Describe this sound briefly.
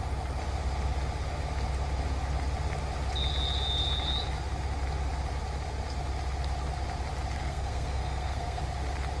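Diesel railcar engine idling at the platform, a steady low hum under the hiss of heavy rain.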